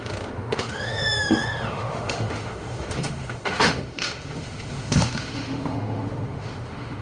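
A door swings open with a squeaky hinge giving one squeal about a second long, and a few sharp knocks and clicks follow over the next few seconds. A low steady hum runs underneath.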